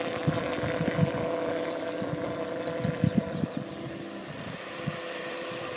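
Distant gyroplane's engine and propeller droning steadily in flight, getting quieter from about four seconds in as it moves away, with wind buffeting the microphone.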